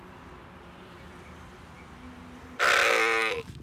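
A camel calling once, a loud call lasting under a second about three-quarters of the way through, over faint background noise.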